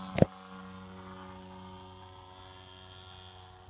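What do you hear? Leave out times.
Piston engine and propeller of a large-scale RC airplane in flight: a steady drone that fades as the plane flies off.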